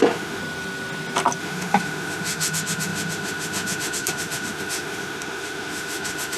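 A wad of tissue rubbed over the back of a small DB25 connector circuit board in quick, light scrubbing strokes, about five a second, after a few sharp clicks and knocks of the board being handled, the loudest under half a second in.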